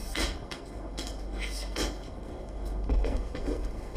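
Clicks and clacks of the 3 Legged Thing Equinox Albert carbon fibre tripod's centre column being collapsed by hand: two sharp clicks about a second and a half apart with fainter ticks between them, then a few soft knocks near the end.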